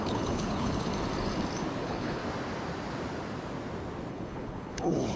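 Spinning fishing reel being cranked, a fast whirring tick, for the first couple of seconds and again near the end, over a steady wash of surf. About five seconds in there is a brief, loud falling sweep.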